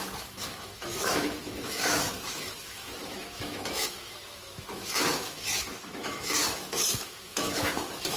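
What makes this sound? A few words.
spatula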